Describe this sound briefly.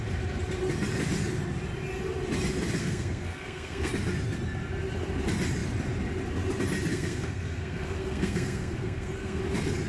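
Double-stack intermodal container train rolling past at speed: a steady, loud rumble of steel wheels on the rails with an even, rhythmic clickety-clack from the passing well cars' wheels.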